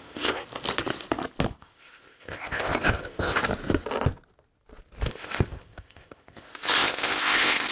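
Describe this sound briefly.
A cardboard shipping box being opened by hand, heard as a run of sharp, irregular scrapes, rips and crinkles with short pauses between them.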